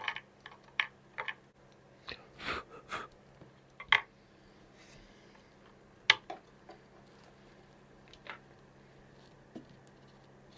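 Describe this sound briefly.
Scattered light clicks and taps of hand tools and wiring being handled at a guitar's control cavity.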